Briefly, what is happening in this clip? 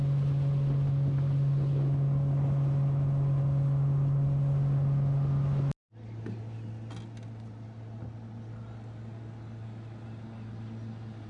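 A boat's outboard motor running at a steady speed, loud and even in pitch.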